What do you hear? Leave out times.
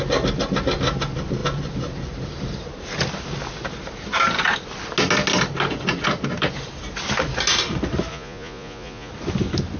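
A wrench clinking and scraping against steel gas pipe fittings as a threaded connection is tightened, in irregular bursts of metal clicks and rubbing.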